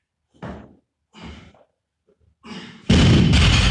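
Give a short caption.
Hard breathing and forceful exhales during a barbell clean and jerk.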